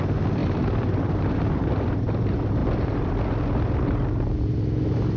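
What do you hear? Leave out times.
Motorcycle engine running at a steady cruising speed, with wind and road rush over it.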